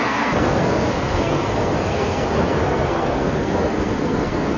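Mercedes-Benz CLS Shooting Brake driving at speed: a steady rush of road and wind noise with no clear engine note, after a brief engine hum that cuts off about half a second in.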